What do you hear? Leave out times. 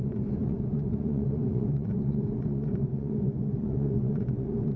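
Airbus A330-200 cabin noise: the steady low drone of the engines and rushing air, with several steady hum tones.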